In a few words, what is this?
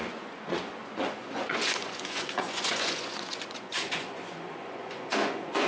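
baking trays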